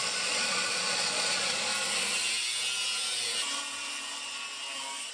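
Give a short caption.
Rhythmic strokes of a hand plane shaving a wooden wind-turbine rotor blade.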